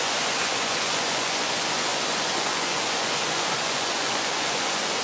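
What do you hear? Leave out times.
Swollen mountain stream rushing over boulders in white water, a steady hiss of water.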